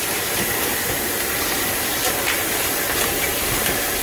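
A few light clicks and crackles from chopped cabbage being handled in a bowl, the last near the end the sharpest, over a steady hiss.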